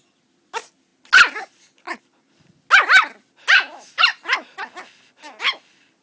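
Pomeranian puppy barking: a run of about a dozen short barks, coming faster toward the end, then stopping about five and a half seconds in.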